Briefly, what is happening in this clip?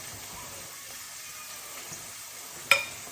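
Saltfish fritter batter frying in hot oil in a pan, a steady sizzle, with light clicks of a spoon scooping batter.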